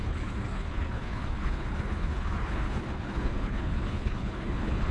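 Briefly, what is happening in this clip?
Road noise of a car driving.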